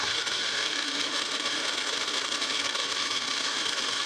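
Magic Bullet Express blender's motor running steadily with the cup held pressed down on the base, ice rattling and grinding inside. The ice is not being chopped.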